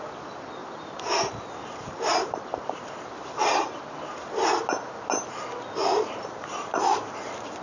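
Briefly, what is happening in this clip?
Hard, forceful breathing of a man working two 24 kg kettlebells in a continuous complex.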